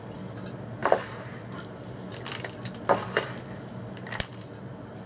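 A small hand scoop digging into a bowl of gritty potting mix, making a few short crunchy scrapes of soil and grit against the bowl.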